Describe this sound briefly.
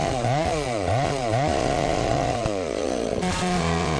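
Two-stroke chainsaw at full throttle bucking a large log.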